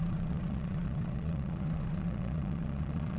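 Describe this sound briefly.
1949 Allis-Chalmers U tractor's 5.2-litre four-cylinder petrol engine idling steadily.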